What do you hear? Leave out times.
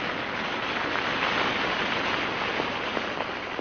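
A few knocks and clatters.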